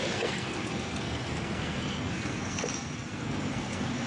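Steady low rumble of street traffic around a roadside food stall, with a few light taps.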